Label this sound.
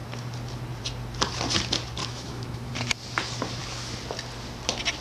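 cat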